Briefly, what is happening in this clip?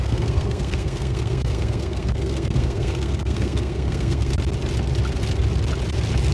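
Steady low rumble of a car driving on a rain-soaked highway, heard from inside the cabin, with rain on the windscreen.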